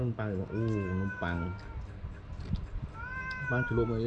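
A low adult voice speaking, with two long high-pitched calls over it, one about a second in and another near the end.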